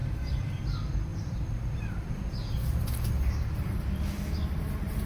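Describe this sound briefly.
Outdoor garden ambience: small birds chirping now and then over a low wind rumble on the microphone.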